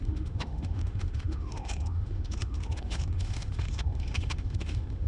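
Light metallic clicks and clinks as the cam gear of a Honda TMX 155 (CG125) pushrod engine is worked loose by hand. There is a steady low rumble underneath, and a faint tone glides down and up about three times in the middle.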